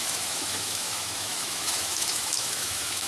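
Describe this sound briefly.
Bottle-gourd kofta balls deep-frying in hot oil in a kadhai: a steady sizzle with many sharp crackles and pops.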